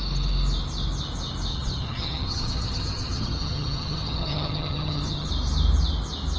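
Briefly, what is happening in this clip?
Birds chirping in rapid high-pitched trills that come and go, over a low steady rumble.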